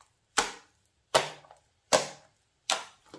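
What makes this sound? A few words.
slime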